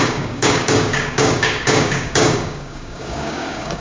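A quick series of sharp hammer knocks, about eight blows in the first two and a half seconds, each with a short ring, then stopping.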